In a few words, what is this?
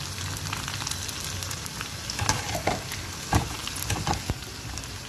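frying oil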